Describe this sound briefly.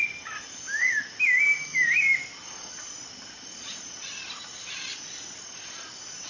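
Rufous-bellied thrush singing: three bouts of short, warbling phrases with pauses between them, over a steady high-pitched background buzz.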